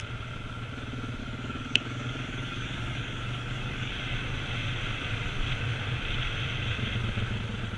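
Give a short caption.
KTM 690 enduro motorcycle's single-cylinder engine running steadily while riding a dirt trail, rising and easing a little with the throttle.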